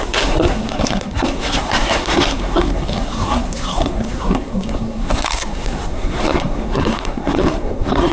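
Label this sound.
ice eating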